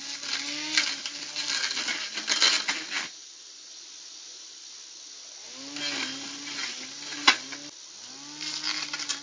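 Handheld battery-powered grass trimmer cutting through weeds, its motor speeding up and slowing again and again as the trigger is worked, with crackling of cut stems. It stops for a couple of seconds at about three seconds in, then starts again; one sharp knock comes soon after, about seven seconds in.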